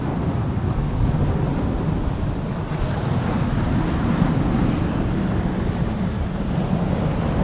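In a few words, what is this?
ocean waves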